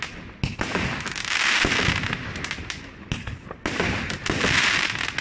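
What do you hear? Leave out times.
Fireworks going off in quick succession.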